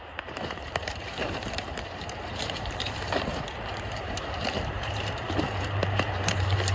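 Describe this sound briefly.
Footsteps pushing through dry brush: twigs snapping and branches scraping past.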